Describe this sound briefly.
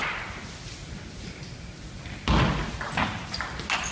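Table tennis ball clicking off the bats and table in two quick rallies, with sneakers squeaking on the sports hall floor and footsteps, all echoing in the large hall.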